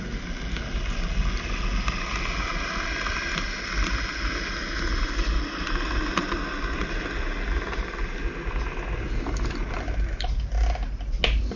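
Minitrix N-scale model of a V 160 pre-series diesel locomotive running past on its track: a whirring running noise that builds and then fades. A few sharp clicks follow near the end.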